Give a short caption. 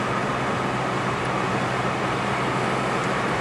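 A car driving steadily, heard from inside the cabin: an even engine hum under steady tyre and road noise.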